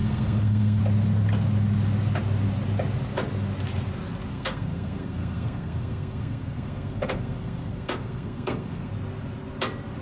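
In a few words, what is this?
solenoid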